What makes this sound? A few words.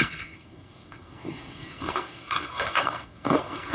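packaging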